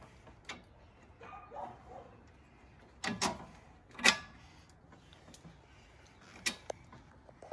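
A few scattered sharp clicks and knocks of tools and parts being handled, the loudest about four seconds in.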